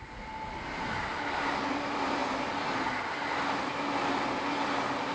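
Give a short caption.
A train running past.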